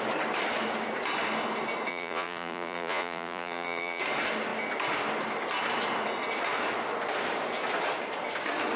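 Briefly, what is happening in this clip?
Open-die forging press and manipulator working a red-hot nickel-alloy bar: a loud, steady machinery din with frequent irregular clanks and knocks from the dies and tongs.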